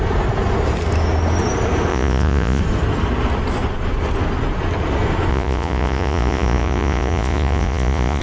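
Steady vehicle engine rumble: a continuous low hum under a dense noise, unchanging throughout.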